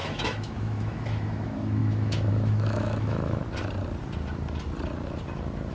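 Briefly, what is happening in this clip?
Domestic cat purring steadily while being stroked.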